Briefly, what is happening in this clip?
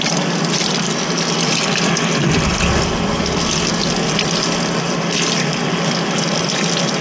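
Tap water running steadily from a faucet into a stainless steel sink, splashing over fish being rinsed and into a plastic colander.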